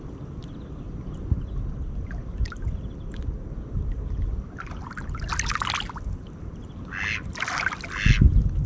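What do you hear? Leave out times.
Small waves lapping and washing over a pebble shore, with a duck calling: a few scattered calls early on.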